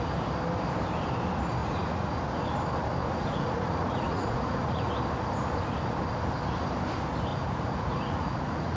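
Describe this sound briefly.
Outdoor ambience: a steady hiss with scattered short, high chirps.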